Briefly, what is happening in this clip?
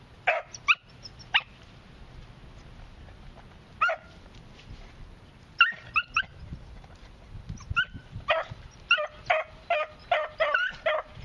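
Beagle pups yipping and barking in clusters of short, high yelps, on and off, while trailing a scent with noses down: young hounds giving voice on a track.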